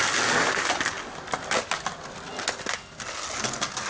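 A few scattered sharp clicks and light knocks, irregularly spaced, over faint background hiss.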